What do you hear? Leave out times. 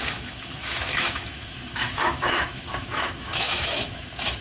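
A pasta packet rustles and crinkles as dry whole-wheat spaghetti is tipped into a pan of boiling water.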